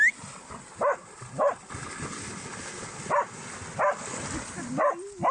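A dog barking repeatedly, about six short barks spread over a few seconds, over the noise of dogs splashing through a shallow stream.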